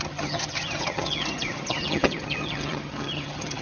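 Small birds chirping in quick, short calls in the background, with one sharp click a little after two seconds in.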